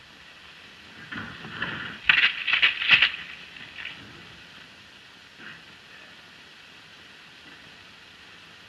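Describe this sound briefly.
A wooden sash window being pushed open.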